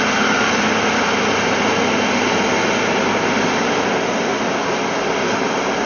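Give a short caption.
John Deere 9630 four-wheel-drive tractor's Cummins 15-litre six-cylinder diesel engine running steadily under load while pushing and packing chopped maize silage on the pit.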